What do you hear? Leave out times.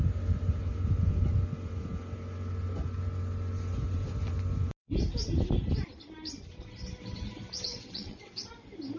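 A steady low mechanical hum for the first two-thirds, broken off suddenly.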